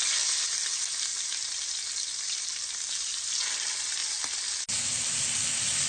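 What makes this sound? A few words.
frying pan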